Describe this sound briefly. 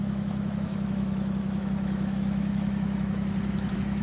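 Engine of a Bombardier half-track truck running steadily under light load as it tows two loaded firewood trailers slowly past.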